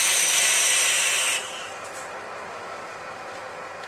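A vape hit on a dual-18650 mechanical box mod: the sub-ohm coil fires and sizzles as air is drawn through the atomizer, a steady hiss that cuts off suddenly about one and a half seconds in.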